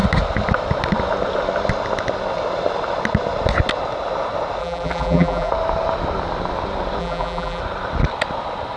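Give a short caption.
Steak sizzling on a gas grill over its infrared searing burner, a steady hiss.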